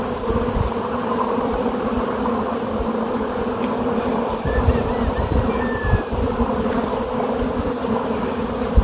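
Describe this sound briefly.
Honey bees buzzing steadily, a continuous hum from a frame crowded with bees held close.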